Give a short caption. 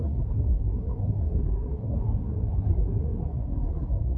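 Steady low rumble of a car driving on a snow-covered road, its engine and tyre noise heard from inside the cabin.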